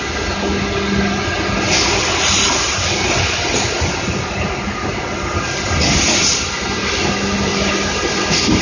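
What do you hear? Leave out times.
Thermoforming machine running: a steady mechanical rumble.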